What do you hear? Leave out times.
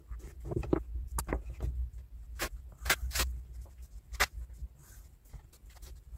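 Pen working on the paper page of a planner: scattered sharp clicks and taps, about eight of them, with faint scratching between.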